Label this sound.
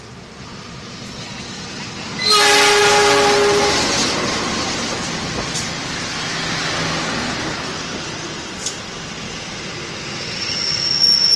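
train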